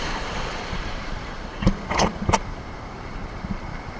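Shallow ocean surf washing and fizzing around a camera held down in the whitewater, with a few short sharp splashes about two seconds in.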